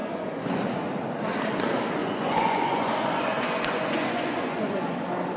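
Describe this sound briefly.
Indistinct voices carrying through a large gym hall, with sharp clicks of badminton rackets striking the shuttlecock every now and then during a doubles rally.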